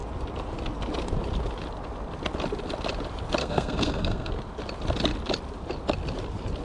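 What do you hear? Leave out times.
Electric bike ridden over rough ground: a steady wind rumble on the microphone, with frequent irregular clicks and rattles from the bike and tyres over bumps.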